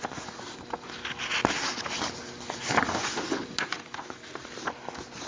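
Paper pages of a printed brochure rustling and crackling as they are handled and turned by hand, with a few sharp clicks and crinkles.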